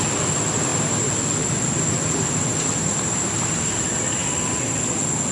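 Steady outdoor background hiss with a constant high-pitched tone running through it, and no distinct event.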